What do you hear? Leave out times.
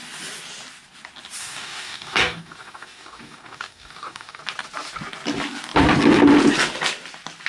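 Handling sounds of a tubeless tyre plug tool being worked into a mountain bike tyre.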